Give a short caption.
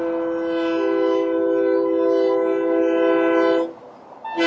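Air horn of a Great Northern-painted EMD F7 diesel locomotive, heard from inside the cab.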